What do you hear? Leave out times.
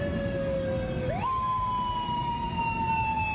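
Police motorcycle siren wailing.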